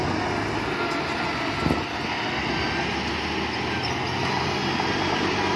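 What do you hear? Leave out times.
Heavy diesel machinery working, most likely a bulldozer: a low engine hum.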